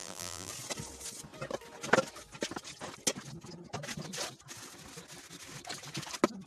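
A metal cooking pot and plastic basins knocking and clattering against each other and the steel sink as dishes are washed by hand: irregular knocks and bumps, the sharpest a little over one and a half seconds in.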